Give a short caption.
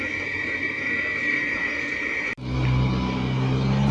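Audio from a home-built crystal radio tuned between stations after a wave trap coil has nulled a strong station.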